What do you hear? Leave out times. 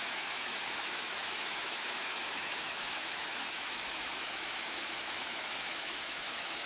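Water from a garden waterfall pouring down a cascade of stone steps into a pond: a steady, even rush of splashing water.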